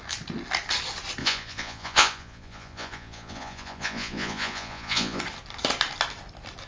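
Small cardboard blind box being pried and torn open by hand, its stiff flap resisting: irregular cardboard clicks, crackles and tearing.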